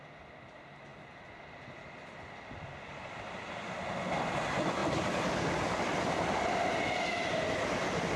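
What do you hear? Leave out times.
Class 317 electric multiple-unit train approaching and passing close at speed.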